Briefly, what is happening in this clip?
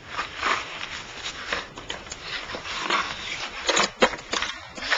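Sheets of white cardboard being handled and folded along their creases: irregular rustling and scraping of card, with scattered light clicks.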